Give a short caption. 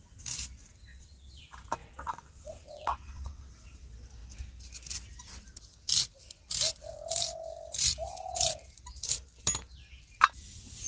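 A small knife cutting through a raw red onion held in the hand: a dozen or so crisp crunches at irregular intervals as slices are cut off and drop into a steel bowl.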